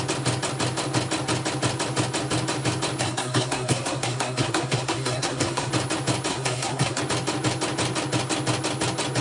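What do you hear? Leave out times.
CNY portable embroidery machine stitching out a design, with rapid, even needle strokes over a steady motor hum. It is a test run after its inner rotary hook, bobbin case, presser foot and tension spring were replaced.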